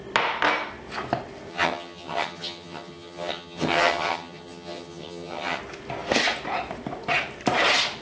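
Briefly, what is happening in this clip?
Spoon stirring a thick chickpea-flour batter in a mixing bowl.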